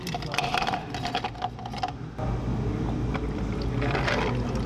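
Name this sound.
ice and pouring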